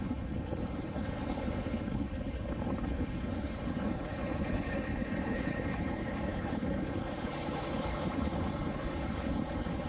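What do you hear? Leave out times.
BMW S1000XR inline-four engine at a steady cruise, an even drone with little change in pitch.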